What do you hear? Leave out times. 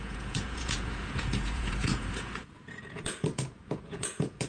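Small ball-peen hammer tapping a centre punch on steel plate, marking hole centres through paper templates.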